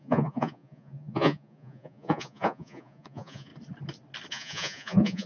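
Baseball trading cards being handled and flipped through: a series of short slides and clicks, thickening into a denser rustle over the last second and a half.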